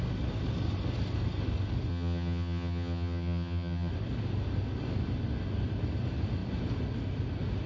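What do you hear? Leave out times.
Freight train of tank cars rolling past: a steady rumble and clatter of steel wheels on the rails, easing off a little as it goes.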